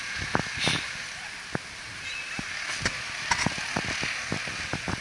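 Outdoor street ambience: a steady wash of distant traffic, broken by many irregular soft knocks and bumps of a handheld camera being carried and turned.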